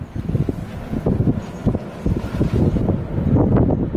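Strong gusting wind, which she takes for the föhn, rumbling against the phone's microphone in uneven gusts.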